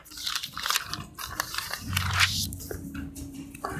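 Paper rustling in short, irregular crinkles as the pages of a Bible are leafed through to find a passage.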